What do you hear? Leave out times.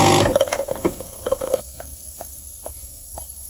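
Coffee machine's pump buzzing steadily as it brews coffee into a mug.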